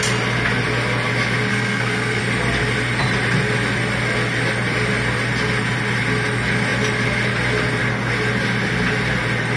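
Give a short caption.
Cutaway display model of a John Deere 531 large-block diesel turning over slowly, its gears, belts and drive giving a steady mechanical hum with a low drone.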